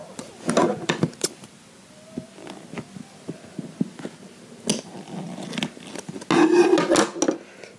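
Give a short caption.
Scissors and fingers working at the taped seam of a cardboard shipping box, with scattered clicks, snips and scraping of cardboard and tape.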